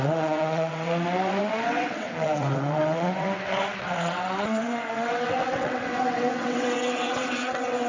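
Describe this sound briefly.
An AE86 Trueno's naturally aspirated 20-valve 4A-GE four-cylinder revving hard and dropping back, over and over, as the car drifts, with tyres squealing on the damp road.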